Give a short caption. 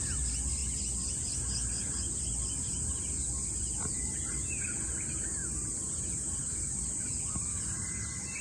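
Dawn chorus: many scattered bird chirps and short swooping whistles over a steady high-pitched insect drone, with a low rumble underneath.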